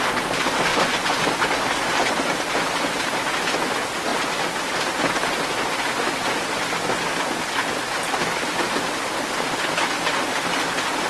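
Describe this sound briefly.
Steady rain pattering on the windshield of a 1951 Mercury, heard from inside the car: a dense, even patter of countless small drop impacts.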